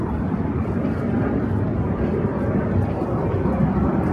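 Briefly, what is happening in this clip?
City street ambience: a steady rumble of road traffic.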